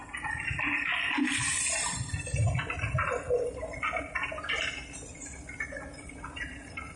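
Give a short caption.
Drum-type chicken plucker spinning wet, scalded chickens against its rubber fingers, with water churning and splashing in an uneven, rushing sound.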